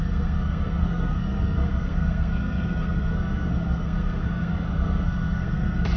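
Nissan 180SX idling at a standstill: a steady low engine and exhaust rumble with a thin steady whine above it. A few sharp clicks come near the end.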